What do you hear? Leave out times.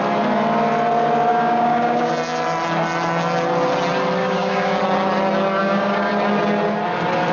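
Historic formula race cars' engines at full throttle as a field of single-seaters accelerates up a hill. Several engine notes overlap, each rising and falling in pitch, with recurring swells of hiss as cars go by.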